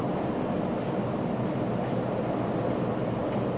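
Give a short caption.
Steady whirring noise of running machinery.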